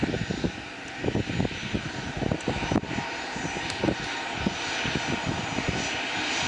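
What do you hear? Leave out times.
Twin Pratt & Whitney Canada PW306D turbofans of a Cessna Citation Latitude running at taxi power as the business jet taxis past.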